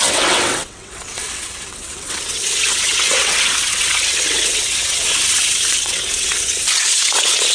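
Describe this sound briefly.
Water poured over rice in a plastic tub, gushing and sloshing as the rice is washed.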